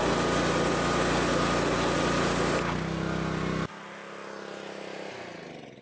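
Gas-engine pressure washer (3100 PSI) running steadily, its high-pressure jet hissing loudly against the vehicle's underside. The spray stops a little under three seconds in while the engine keeps running; it then runs on fainter and dies away near the end.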